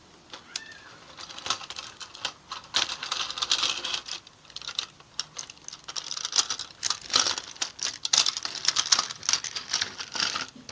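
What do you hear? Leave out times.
Plastic toy track and toy trains being handled and moved about.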